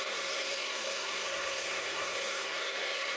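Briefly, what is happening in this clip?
Belt grinder running as a small flat steel knife spring is ground against the belt.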